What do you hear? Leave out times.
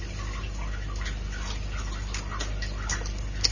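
Melamine spoon stirring thick kimchi chili paste in a stainless steel saucepan.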